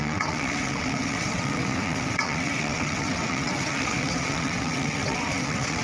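Steel ladle stirring and scraping sauce-coated chicken in a wok over a gas burner, with steady sizzling and burner noise and a couple of sharp clinks of the ladle on the pan.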